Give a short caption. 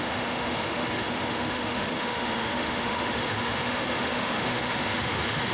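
Steady rushing noise with a faint, even hum running through it: the engines and machinery of a trailing suction hopper dredger.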